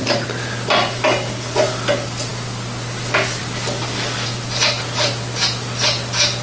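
A wrench working a 5/8-inch nut loose on a cast-iron Singer treadle base, giving a series of small metallic clicks. They are scattered at first, then come evenly at about two or three a second from about four and a half seconds in.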